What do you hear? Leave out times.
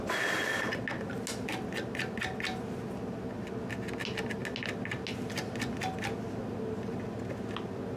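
Light, irregular scraping and ticking of a pencil end rubbing old thermal paste off a bare graphics chip on a motherboard.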